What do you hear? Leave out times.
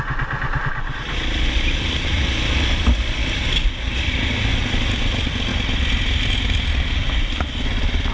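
KTM 690 Enduro R's single-cylinder engine running steadily under way on a dirt track.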